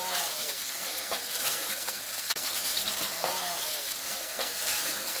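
Beef cubes sizzling in oil in a wok over a high flame that flares up into the pan, with a spatula knocking and scraping against the wok a few times.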